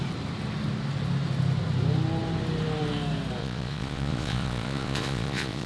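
Giant wok of chili fried rice cooking over a fire: a steady low roar with an even frying hiss. A few short, sharp scrapes of the metal cooking shovel against the wok come in the second half.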